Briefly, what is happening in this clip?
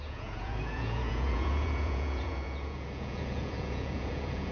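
McNeilus rear-loader garbage truck on a CNG-fuelled Mack LEU chassis idling with a steady low hum.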